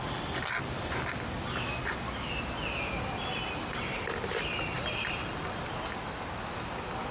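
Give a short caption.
Insects trilling outdoors in a steady, high, pulsing drone, with short chirps coming and going. A few sharp clicks cut through.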